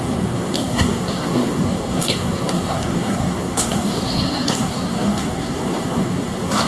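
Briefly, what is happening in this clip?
Close-up chewing and mouth sounds of a person eating a mouthful of sushi, with a few short sharp clicks scattered through.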